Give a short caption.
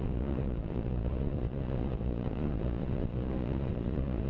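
BMW F650GS motorcycle engine running on the move, under a steady rush of wind on the microphone.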